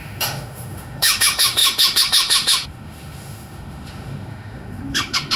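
Young green parakeets squawking: a rapid run of about ten harsh calls, some seven a second, beginning about a second in, then a shorter, softer run of about five calls near the end.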